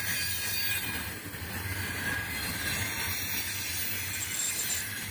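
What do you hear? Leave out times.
Container flat wagons of a freight train rolling past on the rails: a steady low rumble of wheels on track under a high hiss of wheel and rail noise.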